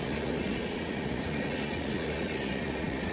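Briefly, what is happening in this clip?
Rajdhani Express passenger coaches rolling past at speed with a loud, steady rumble of wheels on rail. A faint high wheel squeal runs through it.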